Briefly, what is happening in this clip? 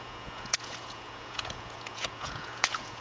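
Water balloons bursting one after another as a dog bites into them.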